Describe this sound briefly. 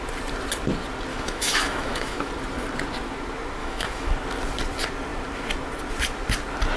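Cardstock pieces being handled, rubbed and pressed together by hand: soft paper rustling and scratching with a few light taps and clicks.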